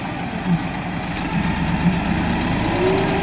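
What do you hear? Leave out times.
Tractor engines running.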